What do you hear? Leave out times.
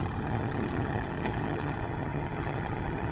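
Massey Ferguson tractor's diesel engine running under load as it drives over piled paddy straw to thresh the grain. The level rises and falls as the tractor moves about.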